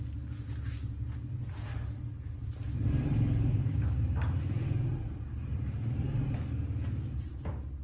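A low rumble that swells about two and a half seconds in and slowly fades toward the end, with a few faint knocks.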